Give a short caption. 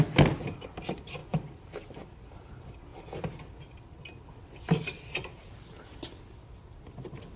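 Plastic pet carriers being handled.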